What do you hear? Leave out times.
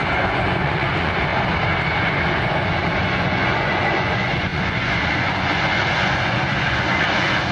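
Boeing 747-400 freighter's four jet engines: a loud, steady rush of noise as the jumbo jet rolls along the runway.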